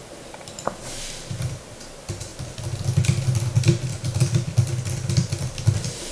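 Computer keyboard typing: a quick run of key clicks lasting about four seconds, starting about one and a half seconds in.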